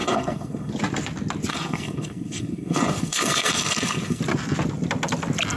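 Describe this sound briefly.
Water sloshing and splashing as a hand scoop net is worked through a shallow net pen of tilapia fry.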